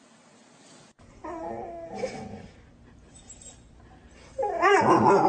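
A dog whining and yipping in two spells, a shorter one about one and a half seconds in and a louder one near the end.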